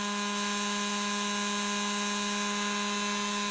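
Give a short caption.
Electric palm detail sander running continuously with a steady motor whine.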